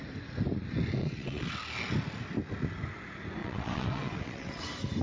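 Wind buffeting the microphone in irregular gusts: a low, uneven rumble, with a softer hiss of moving air above it.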